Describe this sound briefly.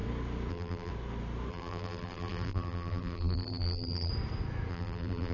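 Honda Activa 125 scooter's single-cylinder engine running as the scooter rides along, with road and wind noise. The sound changes abruptly a couple of times.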